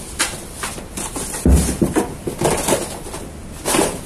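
Ragdoll kittens play-fighting on a fabric sheet over carpet: soft scuffles and rustles, with one dull thump about one and a half seconds in.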